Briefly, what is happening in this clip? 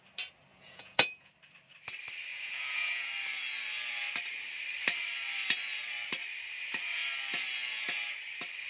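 Hand hammer striking red-hot leaf-spring steel held in a pipe jig, folding it into a spring eye.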